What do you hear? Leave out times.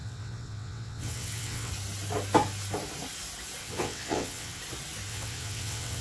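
Maize-flour porridge boiling in a lidded stainless steel pot on a gas hob, over a steady low hum.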